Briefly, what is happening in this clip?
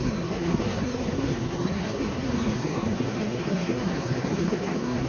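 Westland Sea King helicopter running on the ground with its rotors turning: a steady, loud rush of its twin turbine engines and rotors, with a high turbine whine above it.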